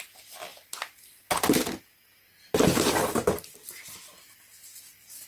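A few light clicks, then two short bursts of rustling, the second one longer: noise from hands handling objects at close range.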